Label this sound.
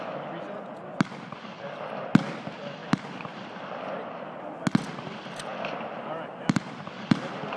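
machine gun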